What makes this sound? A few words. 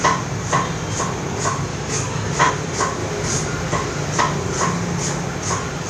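ticking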